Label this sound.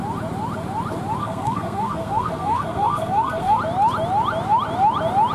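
siren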